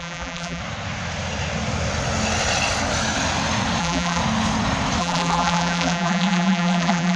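Heavy lorries approaching and passing: a steady engine hum with rushing tyre noise that grows louder, the hum strongest near the end as a semi-trailer goes by.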